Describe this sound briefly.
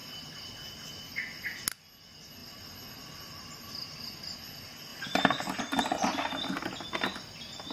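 Steady high-pitched chirring of insects.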